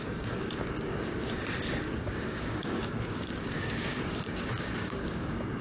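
Steel dental elevator working a lower wisdom tooth loose before extraction, giving scattered small sharp clicks and scrapes against the tooth over a steady low hum. The sharpest click comes about five seconds in.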